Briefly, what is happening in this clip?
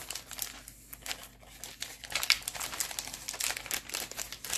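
An eBay padded mailer being crinkled and torn open by hand: an irregular run of crackles, rustles and short rips.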